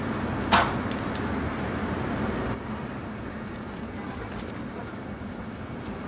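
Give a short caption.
Cotton shirt fabric being handled and rustled as a collar is turned right side out, over a steady low hum.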